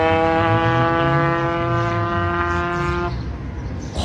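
Honda Nova RS 110 two-stroke drag bike engine held flat out at a steady high pitch on its run down the strip. It cuts off a little over three seconds in.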